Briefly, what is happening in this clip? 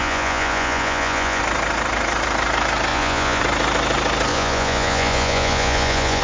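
Hyundai Santa Fe's 2.0-litre turbo-diesel four-cylinder engine idling steadily, heard up close under the open hood.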